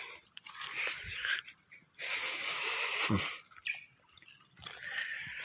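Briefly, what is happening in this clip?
Hands scooping and pressing wet soil and grass to close a gap in a rice-paddy dike: soft rustling and small clicks.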